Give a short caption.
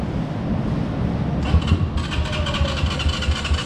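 A 150cc four-stroke dirt bike engine being run during its final quality check.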